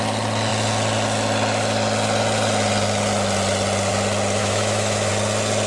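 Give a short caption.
John Deere farm tractor's diesel engine running under full load as it pulls a weight-transfer sled, a steady drone held at constant speed.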